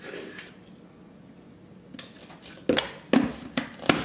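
A scoop of pre-workout powder poured into a plastic shaker bottle with a brief soft hiss, then several sharp plastic clacks and knocks in the last second and a half as the supplement tub and its lid are handled.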